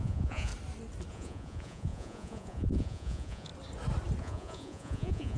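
Walking along a busy sidewalk: irregular low thumps of footsteps and rumble on the handheld microphone, the strongest about halfway through, with voices of people nearby.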